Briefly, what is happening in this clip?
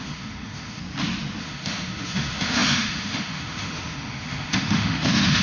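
Bodies thudding onto the dojo's matted floor as the attacker is thrown and takes breakfalls: a few thuds.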